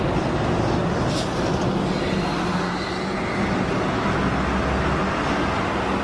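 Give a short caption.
Diesel engine of a New Flyer Xcelsior XD40 city bus running as it passes and pulls away.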